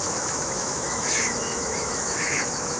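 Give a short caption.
Outdoor ambience.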